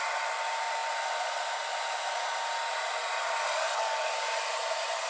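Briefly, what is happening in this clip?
Handheld hair dryer blowing steadily, a rush of air with a thin steady whine above it. The level swells slightly now and then.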